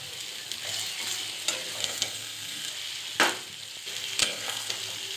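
Cabbage and potato sizzling in a kadai while a steel spatula stirs and scrapes through them, mixing in freshly added cumin paste. A few sharp knocks of the spatula against the pan come through, the loudest about three and a half seconds in.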